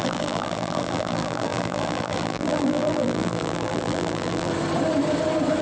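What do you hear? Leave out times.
Diesel pulling tractor under full load dragging a weight-transfer sled, its engine pitch climbing and sagging several times as the revs rise and fall. A high whistle sweeps up and down above the engine.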